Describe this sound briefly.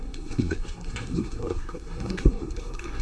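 Underwater ambience heard through a camera's waterproof housing: a steady, muffled low water rush with scattered faint clicks and crackles.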